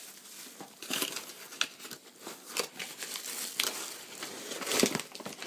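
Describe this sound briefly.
Crumpled packing paper and bubble wrap rustling and crinkling as hands rummage through a cardboard shipping box, with irregular sharp crackles.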